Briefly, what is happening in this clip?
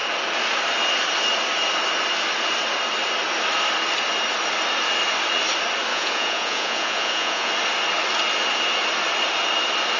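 Airbus A380's four Rolls-Royce Trent 900 turbofans on landing.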